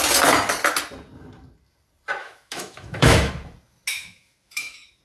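A spoon clattering and scraping against a glass bowl and a cooking pan for about a second and a half, then a few separate knocks and clinks, the loudest about three seconds in.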